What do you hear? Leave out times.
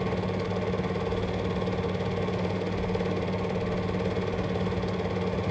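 Cine film projector running: a steady mechanical whirr and clatter from the film transport, with a low hum underneath.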